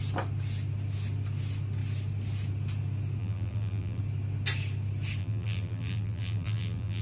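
A vegetable peeler shaving thin strips off a cucumber in short, quick scraping strokes, a few each second. The strokes stop for about a second and a half midway and then start again with one sharper stroke. A steady low hum runs underneath.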